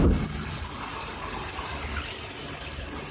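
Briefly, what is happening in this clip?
Onion and tomato curry base sizzling steadily in oil in a frying pan, with a wooden spatula knocking and scraping against the pan a few times.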